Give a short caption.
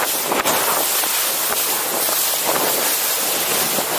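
Wind buffeting the microphone and water rushing and spraying along the hull of a small speedboat running at speed.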